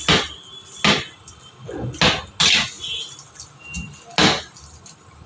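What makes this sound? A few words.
spatula and wok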